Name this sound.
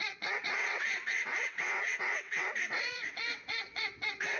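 duck quacking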